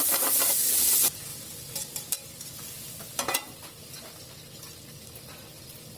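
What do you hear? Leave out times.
Sliced pork and onion sizzling loudly in a frying pan over a gas flame, stirred and tossed with metal tongs that click against the pan.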